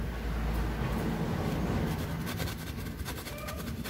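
Cheese being grated on a handheld metal grater over a pan: quick, repeated rasping strokes, several a second, starting a little past halfway. Before that there is a low rumble.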